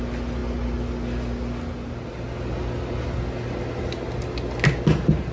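A steady mechanical hum from a running appliance, with a few light clicks and then three sharp knocks about five seconds in.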